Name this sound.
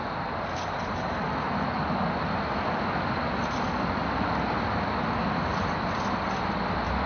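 traffic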